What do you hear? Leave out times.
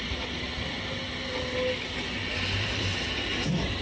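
C11 steam tank locomotive No. 207 turning on a turntable, with a steady hiss of steam.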